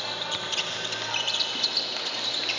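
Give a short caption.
Basketball game sounds on a hardwood court: a ball bouncing, many short sneaker squeaks, and the chatter of people in the hall.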